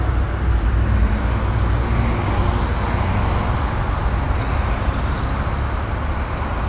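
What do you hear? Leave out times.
Steady low hum of road traffic, with no single event standing out.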